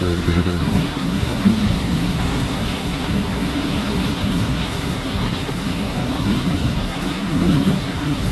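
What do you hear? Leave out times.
Light rain falling steadily on a wet road and foliage, an even hiss.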